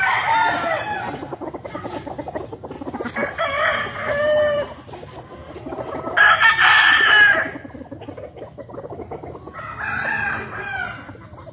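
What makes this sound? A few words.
rooster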